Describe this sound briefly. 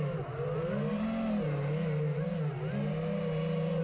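FPV racing drone's motors and propellers whining, the pitch rising and falling as the throttle changes.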